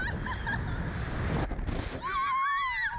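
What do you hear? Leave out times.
Wind rushing over the microphone of a launched slingshot ride capsule.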